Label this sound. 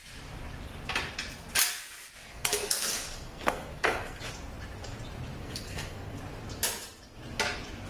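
cordless driver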